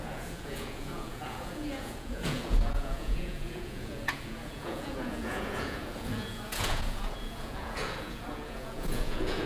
Düsseldorf, Konrad-Adenauer Platz, amerikanischer Schnellimbiss - düsseldorf, konrad-adenauer platz, amerikanischer schnellimbiss
Schnellimbiss Atmo am frühen Abend, mtv bBeschallung, Bestellungen, Tablett sortieren, Türen schlagen
soundmap nrw: social ambiences/ listen to the people - in & outdoor nearfield recordings